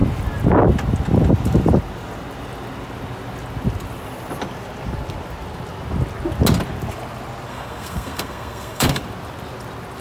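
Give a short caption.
Handling noise at a truck's side storage compartment.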